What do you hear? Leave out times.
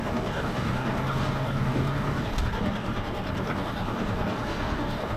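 Small inboard diesel engine of a Dana 24 sailboat running steadily while the boat motors slowly, a low hum under a hiss of wind and water.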